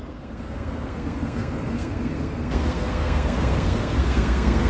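Low rushing, rumbling noise with no clear pitch that swells about halfway through and cuts off suddenly at the end.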